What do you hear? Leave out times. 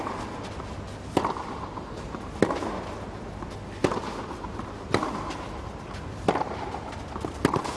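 Tennis serve and baseline rally on a clay court.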